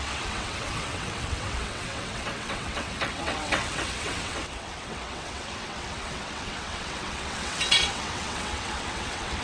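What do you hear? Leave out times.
Large chunks of beef frying in deep hot oil in a big plov kazan: a steady sizzling hiss, with a few sharp clicks.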